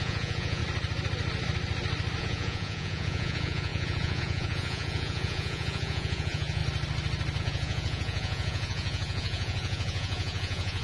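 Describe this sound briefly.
Sawmill log band saw running steadily while its blade rips lengthwise through a teak log: a constant low machine hum under an even, higher hiss of the cut.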